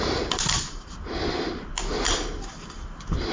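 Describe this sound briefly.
Clear plastic packaging crinkling and rustling as a new cartridge oil filter and its O-rings are unwrapped.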